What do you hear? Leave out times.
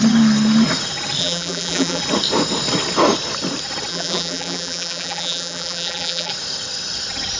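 Indian rhinoceroses (greater one-horned rhino, mother and calf) calling.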